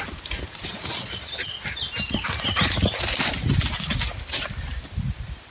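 Footsteps on a dirt path, an irregular run of crunching steps that eases off near the end.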